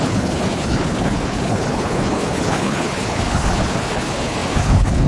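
Rough surf washing onto a beach, a steady rushing noise. Near the end, wind starts buffeting the microphone with a low rumble.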